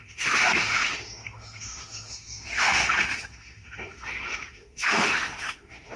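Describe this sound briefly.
Water splashed onto a monkey's fur during a bath.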